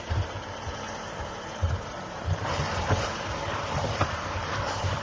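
Wooden spoon stirring raw potato chunks into a thick tomato and beef stew in a pot, scraping and knocking against the pot. There is a steady hiss throughout, and the stirring gets louder about two and a half seconds in.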